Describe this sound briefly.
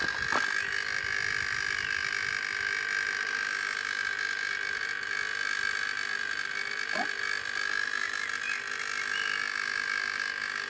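Small electric pumps running with a steady, even hum: a water pump circulating cooling water through the condenser and back into a bucket, with the vacuum pump still running on the refrigeration system.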